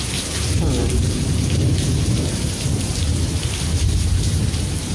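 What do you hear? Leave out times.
Thunder rolling long and low, swelling and fading several times, over the steady hiss of heavy rain.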